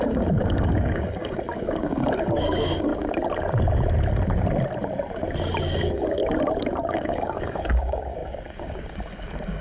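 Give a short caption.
Underwater sound of a diver breathing through a regulator.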